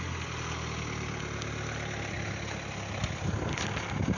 Sound effects > Vehicles
van takeoff
Van pulling out of parking lot. Recorded with my phone.
vehicle, motor, automobile, drive, driving, car, engine